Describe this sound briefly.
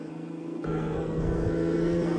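FTX Kanyon 1/10-scale RC crawler's electric motor and gearbox whining steadily at crawling speed, the pitch jumping abruptly several times.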